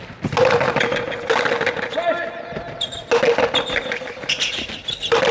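A paleta rally: the ball cracks off wooden paddles and the court's concrete walls in four sharp hits about one to two seconds apart, each ringing with a short echo off the walls.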